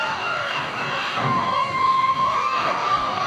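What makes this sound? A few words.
crowd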